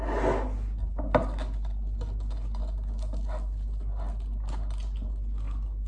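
Close handling noises of a slice of bread being held and torn by hand: soft rustles and many small clicks, with one sharp tap about a second in, over a steady low hum.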